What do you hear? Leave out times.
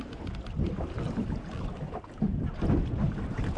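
Wind buffeting the microphone in uneven gusts, with choppy sea water slapping against the hull of a small boat.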